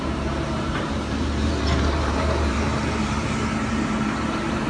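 Bobcat mini excavator's diesel engine running steadily, a low even drone with a steady hum.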